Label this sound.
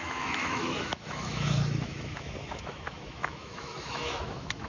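traffic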